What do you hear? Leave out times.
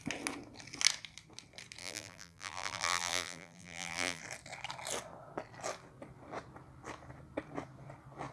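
Close-up chewing and crunching of mouthfuls of food, including fresh lettuce and herbs, with many small crackly bites throughout.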